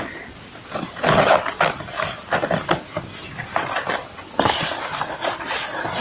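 Hands handling a hard-shell gimbal carrying case over its cardboard box: a run of small clicks, taps and scrapes in clusters, with a sharper knock about two-thirds of the way in.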